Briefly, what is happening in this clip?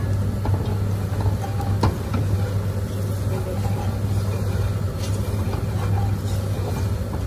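Nylon spatula stirring and scraping a spice-and-onion masala frying in oil in a nonstick pot, with a light sizzle.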